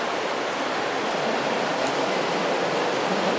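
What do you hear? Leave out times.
Steady rain hiss.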